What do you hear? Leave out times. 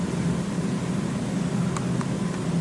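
Steady low hum with an even hiss over it, like ventilation or machinery running in the background.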